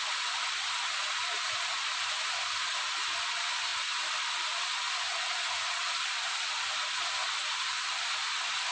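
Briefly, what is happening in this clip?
Waterfall: a steady, even rush of falling water, heard mostly as a high hiss with almost no low rumble.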